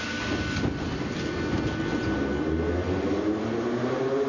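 An 81-717/714.5 'Nomernoy' metro train pulling away from a station, heard from inside the car: the traction motors' whine rises steadily in pitch as the train gathers speed, over the rumble of the wheels.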